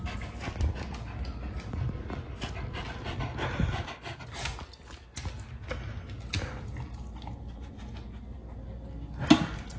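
Beagle panting, with light claw clicks and taps as it moves about on a hardwood floor, and a sharper knock near the end.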